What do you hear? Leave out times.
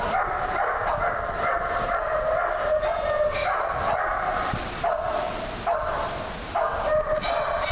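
Dogs barking repeatedly, a fast, unbroken run of barks at much the same pitch.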